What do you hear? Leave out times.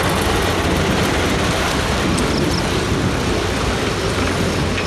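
Steady rushing of wind on the microphone and tyres rolling on asphalt while riding an oBike share bicycle.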